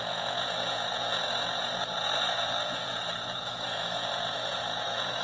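Sound button of a Harley-Davidson 'lil' biker baby' soft baby book playing a recorded motorcycle engine running steadily.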